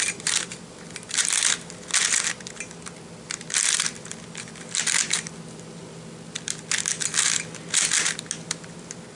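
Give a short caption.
DaYan GuHong 3x3 plastic speed cube being turned fast by hand.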